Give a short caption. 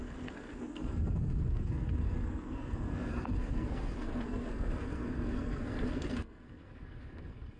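Vehicle on the move.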